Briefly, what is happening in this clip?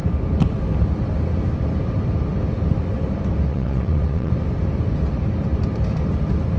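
Steady cabin noise of an airliner in flight: a low drone of engines and rushing air.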